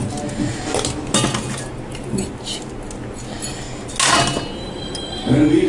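Stainless-steel kitchen utensils clinking as the small bowls of a steel spice box are handled: a couple of light taps, then one sharp metallic clank about three and a half seconds in.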